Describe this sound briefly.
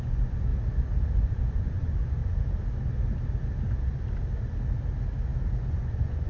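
Steady low rumble of a car driving slowly on a snow- and ice-covered road, heard from inside the cabin.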